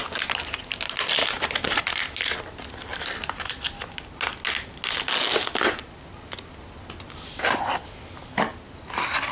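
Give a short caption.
Foil film pouch and cardboard box crinkling and tearing in the hands as an instant-film pack is unwrapped.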